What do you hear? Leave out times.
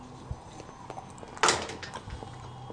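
Soft handling sounds as bread and banana slices are put together on a plate.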